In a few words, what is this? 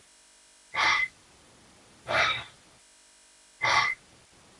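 breathing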